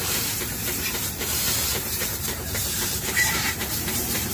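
Garden hose spraying a jet of water, the end pinched with a thumb, splashing onto a motorcycle: a steady hiss and spatter.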